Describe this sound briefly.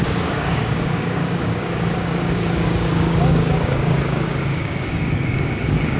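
Road traffic and wind rushing over the microphone of a camera carried on a moving bicycle.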